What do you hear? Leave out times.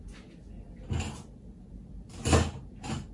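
Light knocks and bumps of things being handled while a pair of scissors is fetched.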